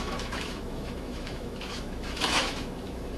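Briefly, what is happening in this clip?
Wax paper crinkling and rustling under hands as sticky dough pieces are peeled off it.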